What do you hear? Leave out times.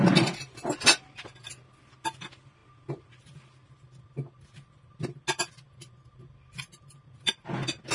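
Spoons and forks clinking and tapping against a glass bowl and plates as fruit salad is stirred, served and eaten: irregular sharp clinks, some in quick clusters.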